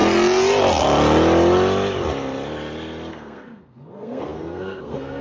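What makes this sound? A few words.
car engine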